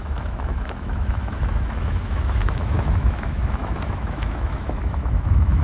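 Hyundai Tucson SUV towing a small caravan, driving slowly over a gravel track: a low rumble of engine and tyres with a scattered crackle of stones under the wheels, growing louder near the end.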